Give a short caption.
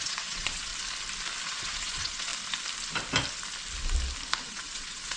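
Chopped onions frying in oil in an enameled cast-iron pot, a steady sizzle.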